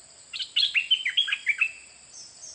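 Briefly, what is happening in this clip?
A caged 'dok taeng' bulbul sings short bursts of quick, bright notes.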